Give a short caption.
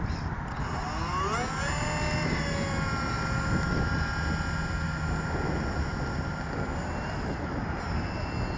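Electric motor of a 1270mm Dynam F4U Corsair RC model throttled up to taxi.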